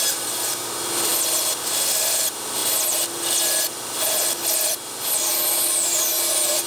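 Bandsaw cutting off the thin bird's-eye maple miter keys that stick out from a box's corners. A steady hum from the running saw sits under a rasping cut noise, which breaks off briefly several times as the box is fed and turned.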